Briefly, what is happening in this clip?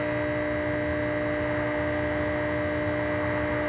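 A steady electrical hum made of several constant tones over a faint hiss, unchanging throughout.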